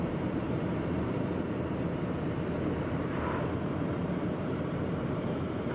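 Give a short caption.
Steady rushing noise of a car driving at road speed, engine, tyre and wind noise heard from inside the car, with a low hum underneath.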